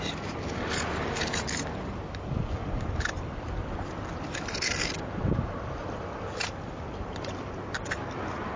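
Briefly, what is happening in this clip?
A steel knife blade clicking and scraping against a shellfish shell as bait is cut and worked onto a hook, in scattered sharp clicks and short scrapes, over a steady low outdoor rumble.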